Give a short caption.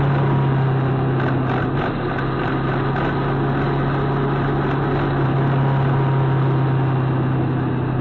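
CFMOTO 650MT motorcycle's parallel-twin engine running while riding, heard from a camera mounted on the bike, its note shifting up and down in pitch with the throttle through a series of bends.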